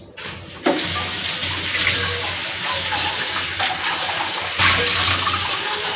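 Water running steadily from a kitchen tap into a sink, starting about half a second in and briefly louder about four and a half seconds in.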